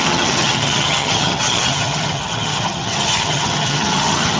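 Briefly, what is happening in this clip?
Several demolition derby pickup trucks' engines revving at once, their pitch rising and falling, over a loud, dense roar of engine noise.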